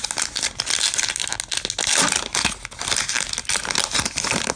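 Foil wrapper of a Topps Star Wars trading card pack being crinkled and torn open by hand: a dense run of sharp crackles, loudest about two seconds in, stopping near the end.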